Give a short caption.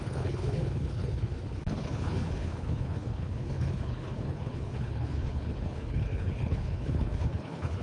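A steady low engine drone with road and wind noise from riding in an open-sided tuk-tuk.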